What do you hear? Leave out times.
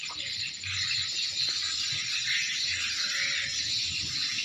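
Steady high-pitched background hiss with a thin, even high tone running through it. A few faint clicks come from fingers handling a small metal fishing lure.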